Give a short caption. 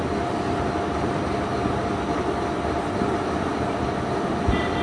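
Steady background rumble and hiss with a faint constant hum.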